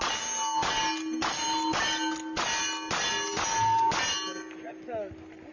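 Lever-action rifle fired rapidly at steel targets, about eight shots roughly two a second, each shot followed by the ringing clang of a steel plate being hit. The string of fire stops a little over a second before the end.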